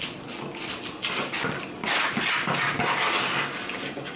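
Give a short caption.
A person slurping and sucking the last of the food from a foam takeout container held to the mouth, with the container rubbing against the lips. Several noisy slurps.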